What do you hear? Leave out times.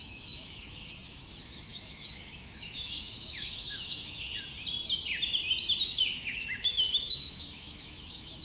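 A chorus of small birds chirping.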